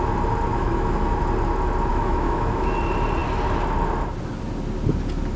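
An Audi's electromechanical power-steering motor whirring as it turns the driverless car's steering wheel, over the low rumble of the car rolling slowly. The whir starts just after the beginning and cuts off about four seconds in.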